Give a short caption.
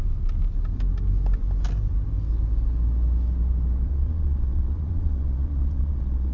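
1991 Mercedes-Benz 190D's 2.5-litre five-cylinder OM602 turbodiesel running under way, a steady low diesel rumble.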